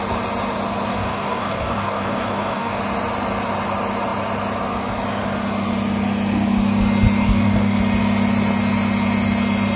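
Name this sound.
motor hum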